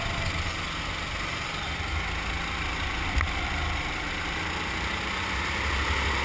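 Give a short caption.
Go-kart engine heard from the driver's seat, its pitch slowly rising and falling as the kart accelerates and lifts through the corners, over a steady low rumble.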